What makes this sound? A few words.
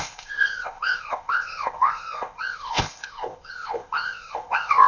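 dog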